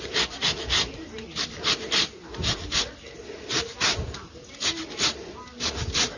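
Lemon rind being grated on a Microplane zester, a run of short scraping strokes at about two or three a second.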